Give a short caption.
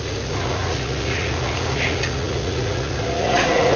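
AEG Lavamat 76730 front-loading washing machine tumbling a wet load in its wash phase.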